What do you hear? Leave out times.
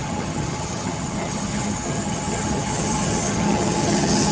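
Comeng electric suburban train pulling into the platform and slowing to a stand, with a steady low hum throughout and high-pitched squeals that come and go as it brakes.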